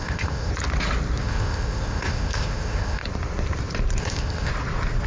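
Handfuls of termite mushrooms being handled in a plastic basin and dropped into a pot of curry broth: scattered light crackles and sharp clicks over a steady low rumble.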